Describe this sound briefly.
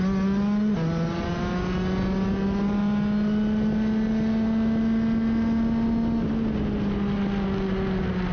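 Racing kart engine running hard throughout a lap, its pitch climbing as it accelerates out of each corner and dropping as it slows for the next.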